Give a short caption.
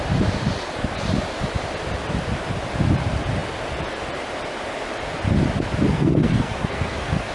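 Wind buffeting the microphone in irregular low gusts.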